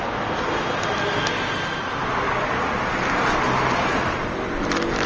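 Road traffic going by, one vehicle swelling louder around the middle and fading again, with a few sharp clicks near the end.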